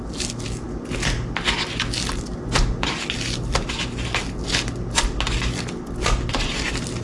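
Hands rubbing and turning raw fish fillets on a paper plate while Old Bay seasoning is shaken from its tin: irregular soft clicks, crinkles and rustles.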